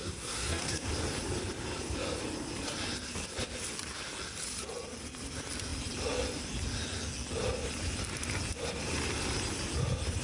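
Mountain bike riding over a muddy trail: a steady rumble and rattle from the tyres and bike, with a few short squeaks along the way.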